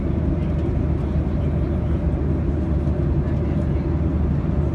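Steady cabin noise of a Boeing 737-800 in flight: a constant low drone of the jet engines and airflow with a faint steady tone above it.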